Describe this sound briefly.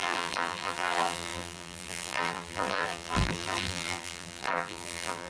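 A denim strap being handled and threaded through its metal slide buckle on a cutting mat: the fabric rubs and rustles, with several sharp clicks of the metal hardware and one low thump.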